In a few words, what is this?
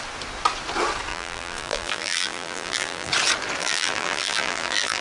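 scraping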